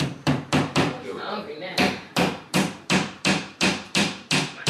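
Hammer tapping a nail into the wall with quick, even strikes, about three a second, pausing briefly about a second in before going on.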